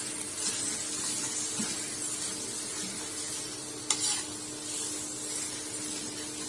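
Chopped green chillies, shallots, garlic, lemongrass and leaves sizzling in hot oil in a stainless steel wok while a spatula stirs and scrapes them, the aromatics being sautéed until they wilt. A steady hum runs underneath, and the spatula clacks sharply against the wok about three and a half seconds in.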